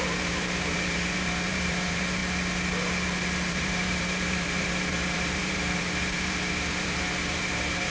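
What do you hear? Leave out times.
Steady, unchanging mechanical hum over a constant hiss, with a low pulsing drone and a faint high whine held throughout.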